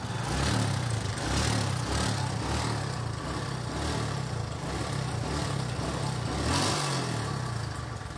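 TVS motorcycle's single-cylinder engine running just after a kick start, revved up and down a few times with the throttle, then cutting off near the end. The bike is running again after its carburetor float needle was pressed back in to stop fuel overflow.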